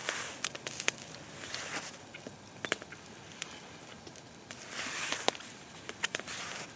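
Wood campfire crackling with irregular sharp pops, with a few longer rustling noises in between.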